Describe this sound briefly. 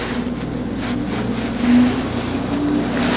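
Steady low room hum with a few faint, brief clicks scattered through it.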